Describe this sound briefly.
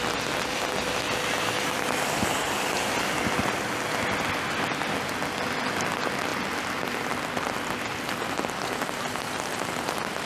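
Steady rain falling, with many close drops ticking on a nearby surface.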